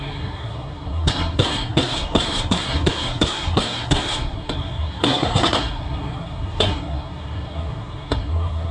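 Hammer striking metal while working a tight-fitting transmission bushing: a quick run of about nine sharp taps, roughly three a second, then a few scattered taps.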